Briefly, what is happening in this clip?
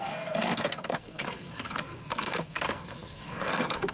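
Wet nylon gill net pulled hand over hand out of the river into a wooden canoe, with water splashing and dripping off it in repeated swells.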